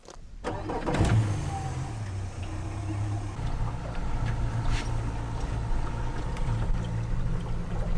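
A 65 hp four-stroke jet outboard on a flat-bottom river boat running underway with a steady, smooth low drone, held at low revs under 2,000 RPM for its break-in. It comes in about a second in, with a knock just after.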